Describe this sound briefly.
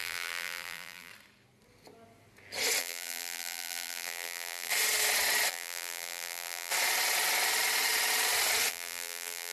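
Electric drill with a core bit grinding a hole into granite.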